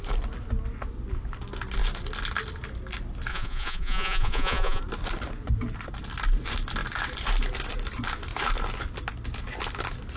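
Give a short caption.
Foil wrappers of Bowman baseball card packs crinkling and tearing open in the hands, with cards handled in between; irregular sharp crackles throughout.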